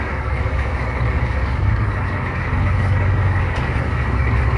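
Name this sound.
diesel engine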